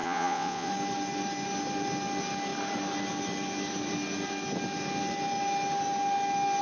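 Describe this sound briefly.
Heavy-duty ATC CNC router's spindle running at high speed while routing curved grooves into an MDF-type board: a steady whine over cutting noise, with a few faint clicks.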